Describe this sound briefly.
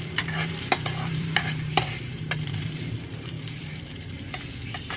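Green beans and carrots sizzling in a wok over a wood fire, with a metal spatula scraping and clinking against the pan as they are stirred.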